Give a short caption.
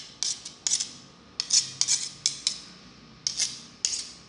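Steel kitchen knife scraping and tapping on a wooden cutting board and a ceramic plate as minced garlic is pushed off the board.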